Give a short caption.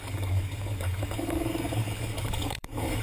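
Small fishing boat under way at sea.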